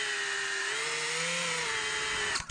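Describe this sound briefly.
Motors and propellers of a 5-inch FPV quadcopter whining in flight, the pitch swelling up and back down several times with the throttle.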